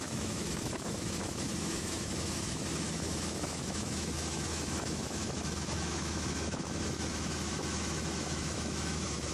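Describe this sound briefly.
Mercury outboard motor running steadily at speed, heard close, with wind buffeting the microphone and the rush of the boat's wake.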